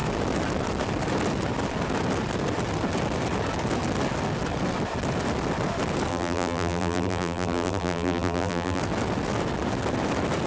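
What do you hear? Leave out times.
Steady rush of wind on the microphone held at the open window of a moving train, with the running noise of the train, hauled by an SU45 diesel locomotive, mixed in beneath.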